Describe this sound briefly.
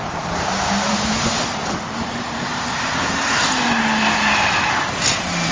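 Ford Falcon sedan's engine revving as the car accelerates.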